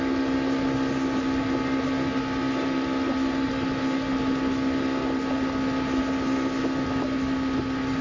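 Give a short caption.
A 40 hp outboard motor running steadily at speed, pushing a small boat along.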